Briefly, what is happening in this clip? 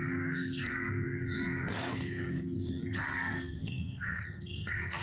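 Birds calling over and over in short, closely repeated notes, with a steady low hum underneath.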